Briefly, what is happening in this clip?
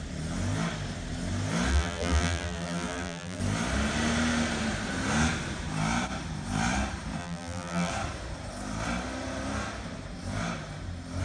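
Mazda RX-2's 12A rotary engine running and being revved, its pitch repeatedly rising and falling.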